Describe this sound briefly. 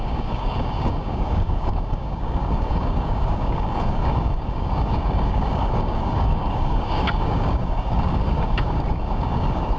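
Wind buffeting hard on the microphone over the rush and splash of water along a sailing yacht's hull as it sails heeled through choppy sea. A few faint ticks come through now and then.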